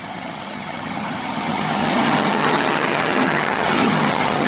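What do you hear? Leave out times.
A CrossCountry Class 220 Voyager diesel-electric multiple unit passes through the station at speed.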